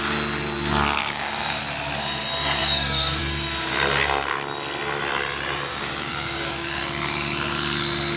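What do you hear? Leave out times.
Logo 600 electric radio-controlled helicopter in flight: a steady drone of rotor and motor. Its pitch sweeps up and down several times as it swoops and passes.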